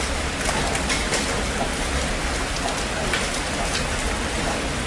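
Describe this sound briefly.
Heavy rain falling steadily: a dense, even hiss with many individual drops striking a surface close by.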